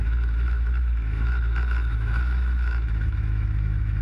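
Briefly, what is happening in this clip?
Arctic Cat snowmobile running as it rides along: a steady loud low drone with a higher whine over it.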